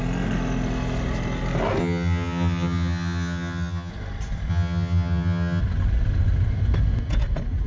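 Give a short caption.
Honda Fit e:HEV hybrid car driving at a steady cruising speed, with a continuous low rumble of tyres and road.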